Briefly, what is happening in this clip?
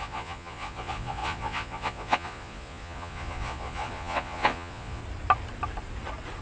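A knife scraping and shaving a green bamboo tube: a run of short scratchy strokes and light ticks.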